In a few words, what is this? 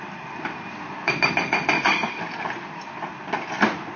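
hydraulic breaker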